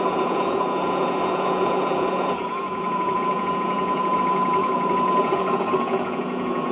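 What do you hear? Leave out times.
British Rail Class 50 diesel locomotive's engine running steadily.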